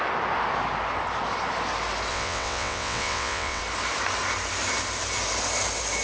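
Three VIA Rail F40PH-3 diesel locomotives hauling a long passenger train approach, their engines running as a steady rumble that grows louder over the last couple of seconds.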